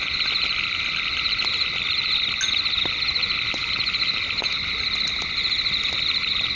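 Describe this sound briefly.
Night-time chorus of calling animals: steady, rapidly pulsing trills in several high pitches, with scattered small clicks.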